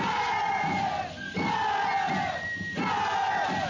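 A troupe of Shacshas dancers shouting together in unison: three long calls, each falling in pitch, about one every second and a half.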